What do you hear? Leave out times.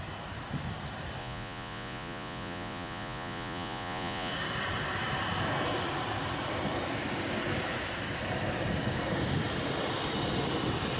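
Air France Airbus A380-861's four Engine Alliance GP7200 turbofans running at taxi thrust.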